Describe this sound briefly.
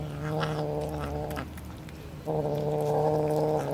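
A cat growling low at the shared pile of wet food, the sign of guarding it from the other cat eating there.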